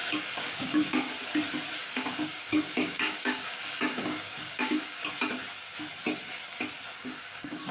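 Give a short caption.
Sliced onions, garlic and curry leaves sizzling in hot oil in a pressure cooker, stirred with a steel ladle that scrapes and knocks against the pot in frequent irregular strokes.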